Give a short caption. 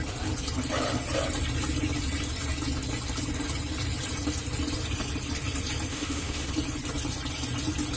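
National NA-733H top-load washing machine filling: a steady stream of water pouring from the inlet into the tub of clothes.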